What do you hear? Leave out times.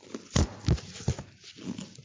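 Kitchen handling noises while working raw chicken: a short crinkly rustle.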